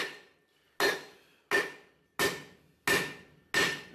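Hand hammer striking a red-hot steel knife blank on an anvil face: about six blows at a steady pace, a little under a second apart, each with a short metallic ring. The blows are forging the blade's edge bevel by compression, the hammer swung in at an angle.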